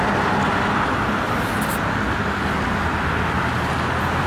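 Steady road traffic noise from cars passing on the street, with a vehicle engine's low hum that fades about halfway through and comes back near the end.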